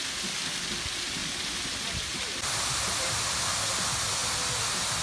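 Public fountain jets splashing into their basin: a steady, dense rush of falling water. It turns louder and brighter about two and a half seconds in, as a closer spray takes over.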